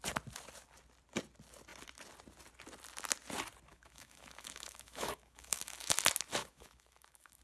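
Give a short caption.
Red slime being poked, squeezed and stretched apart by hand, giving irregular sticky clicks and crackles.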